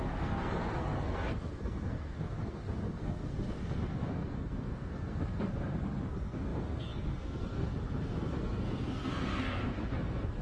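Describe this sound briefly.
Motorcycle running on the move, with heavy wind buffeting on the rider's microphone.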